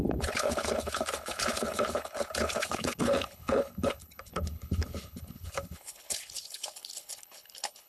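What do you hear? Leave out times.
Hand-digging in earth.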